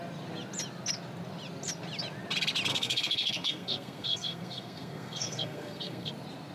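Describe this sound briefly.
Nestling birds peeping.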